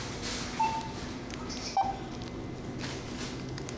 Soundscapes > Nature
Atmos Self-Service Checkout Coles Australia
Atmos Self Service Checkout Coles Australia Zoom H1n
Atmos, Australia, Checkout, Coles, Supermarket